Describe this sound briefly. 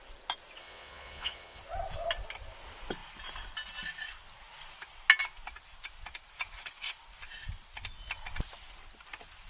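Irregular metal clicks and clanks from a steel handle being worked in a jack under a house sill, jacking up a sunken corner of the cabin.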